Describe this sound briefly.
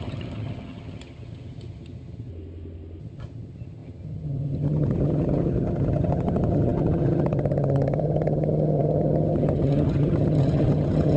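Ford Mustang GT's 5.0-litre V8 through a Roush exhaust, running at low revs.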